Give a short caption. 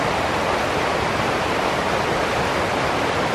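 Rocky stream rushing and splashing over small rapids and cascades in a steady, unbroken flow.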